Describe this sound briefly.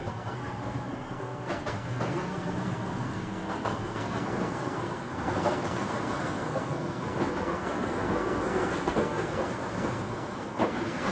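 Hankyu 9300 series electric train heard from inside a car as it pulls away and accelerates. The traction motors' whine climbs steadily in pitch as speed builds.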